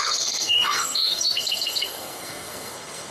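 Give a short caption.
Wild birds calling.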